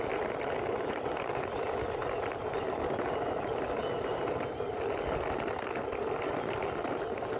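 Plastic toy car pushed by hand along a rough concrete wall, its plastic wheels rolling with a steady gritty rattle of small clicks.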